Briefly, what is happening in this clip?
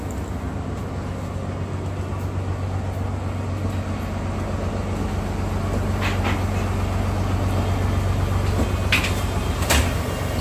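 A houseboat's engine running with a steady low hum, heard from inside a cabin, slowly growing louder.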